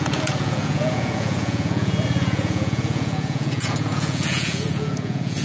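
A small engine idling steadily with a fast, even pulse, with a couple of light clicks over it.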